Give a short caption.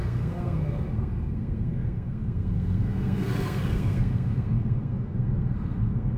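Car cabin noise: the engine and tyres give a steady low rumble as the car drives forward in traffic.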